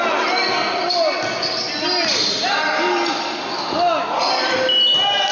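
Basketball shoes squeaking on a gym floor as players cut and stop, with the ball bouncing and players calling out in a large hall. A steady high whistle tone starts about four and a half seconds in.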